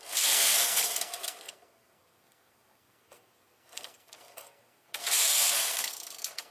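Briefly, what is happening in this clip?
Lace carriage of a Brother KH970 knitting machine pushed back and forth along the metal needle bed, transferring stitches for a lace pattern.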